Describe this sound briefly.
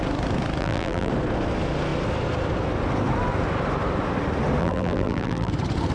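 Go-kart's small petrol engine running hard as the kart laps the track, heard from the driver's seat. The engine note rises and falls as the kart goes through the corners and straights.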